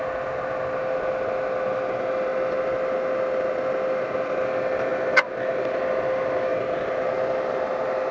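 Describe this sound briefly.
MailTank MMA-400 inverter welding machine switched on and idling, its cooling fan running with a steady hum.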